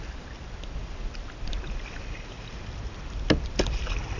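Kayak paddling: water splashing and dripping off the double paddle's blades as it dips and lifts, over a steady low rumble, with two sharp clicks close together about three and a half seconds in.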